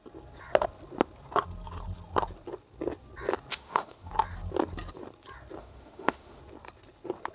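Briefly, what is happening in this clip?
Pieces of baked clay pot crunched and chewed in the mouth.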